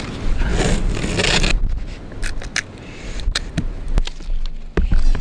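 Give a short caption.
Blue painter's tape being pulled off its roll and pressed along a skylight's aluminium frame: peeling, crackling rips and rubbing, with a series of short ticks and rustles.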